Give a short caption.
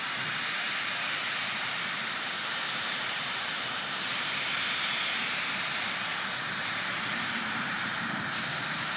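Steam locomotive climbing a steep bank under load, a steady hiss of steam and exhaust.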